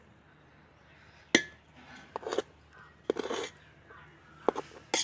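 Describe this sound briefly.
Metal utensils clinking and knocking against a cooking pot and dishes: a few separate sharp clinks and short clattering scrapes.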